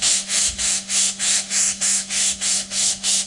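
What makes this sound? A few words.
sandpaper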